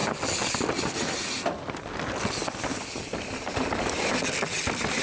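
Mountain bike riding down a dirt trail: a steady rush of tyres over loose ground with a rapid rattle of clicks and knocks from the bike.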